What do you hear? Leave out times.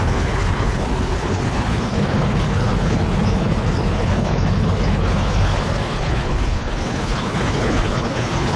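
1983 Carrier Round One central air conditioner's outdoor unit running steadily: compressor and condenser fan going at a constant level, with the fan blowing air out through the top grille.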